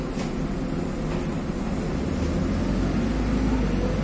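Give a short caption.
Running noise inside a LiAZ 5292.21 city bus under way.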